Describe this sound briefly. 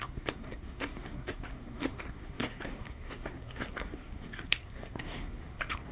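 Close-miked chewing of a loaded club sub sandwich: wet chewing with repeated sharp crunches.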